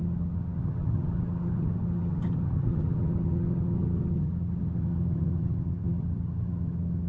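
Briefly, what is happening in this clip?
Audi A3 8P 2.0 TFSI turbocharged four-cylinder with a 2.5-inch downpipe and cat-back exhaust, heard from inside the cabin while accelerating. The engine note climbs through each gear and drops at the S-tronic gearbox's upshifts, several times.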